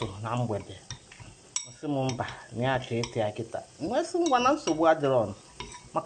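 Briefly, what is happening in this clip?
A metal spoon stirring thick bean batter in a ceramic bowl, with a few sharp clinks of spoon on bowl. Over it a person sings with a wavering pitch, louder than the stirring.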